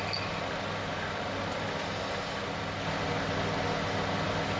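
Vacuum pump running with a steady low hum, drawing a slurry through a glass filter funnel during suction filtration.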